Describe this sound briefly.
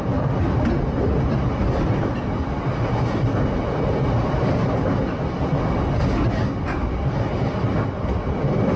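Running noise inside a JR E233-7000 series electric commuter train at speed: a steady rumble of wheels on the rails.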